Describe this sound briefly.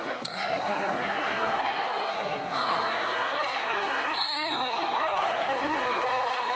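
Basketball game in a gym: a basketball bouncing on the hardwood court under a steady din of players' and spectators' voices, echoing in the hall.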